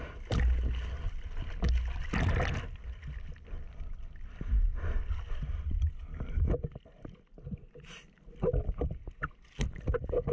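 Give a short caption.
Seawater rushing and splashing against a surfboard as it moves through breaking waves, close on the microphone, with many sharp splashes.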